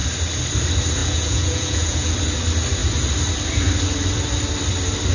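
Gas hob burner running: a steady low roar and hiss from the flame, with a steady high-pitched tone above it.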